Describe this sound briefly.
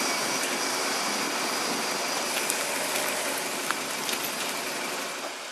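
Steady outdoor street ambience: an even, traffic-like noise with little low rumble, and a couple of faint clicks.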